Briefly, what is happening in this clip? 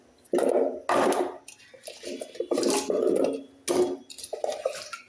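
Handfuls of raw elephant foot yam cubes dropped into an unglazed clay pot, a series of dull knocks and clatters. A hand scrapes through more cubes in a steel bowl between the drops.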